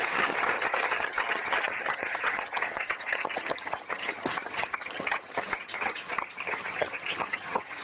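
Audience applauding: a dense wash of clapping that thins out after a couple of seconds into scattered individual claps.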